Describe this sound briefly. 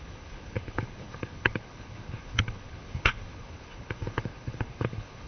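Camera handling noise: irregular light clicks and knocks as the camera is carried and turned while walking, over a low muffled rumble.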